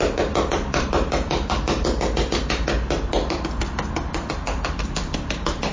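A sponge dabbing acrylic paint onto a canvas in quick, even taps, several a second, stippling foliage.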